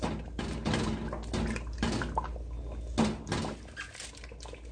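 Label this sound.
stirring pot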